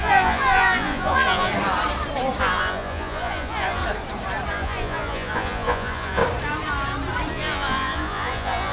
Zhongshan Rd., Toufen City - vendors peddling
vendors peddling, Traditional Markets area, traffic sound, Binaural recordings, Sony PCM D100+ Soundman OKM II
Miaoli County, Taiwan, 30 August, 10:24